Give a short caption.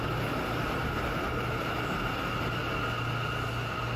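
Subway train running into an underground station: a steady rumble of wheels on rail with a high, steady whine above it.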